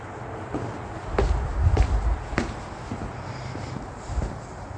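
Footsteps on a concrete patio: three steps about 0.6 s apart starting a little over a second in, then a couple more later. Low rumbling from the moving handheld camera or wind sits under them.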